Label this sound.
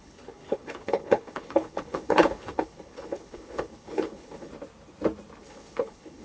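appliance disassembly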